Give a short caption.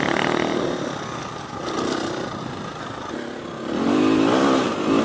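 Husqvarna FE350 dirt bike's single-cylinder four-stroke engine being ridden, revving up and easing off several times.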